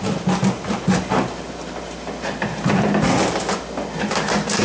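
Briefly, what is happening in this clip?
A knife being worked down through a raw spaghetti squash on a cutting board.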